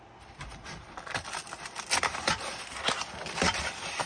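Thin cardboard retail box being handled and its end flap pried open. It makes a run of irregular light scrapes and clicks, with one sharp click about three and a half seconds in.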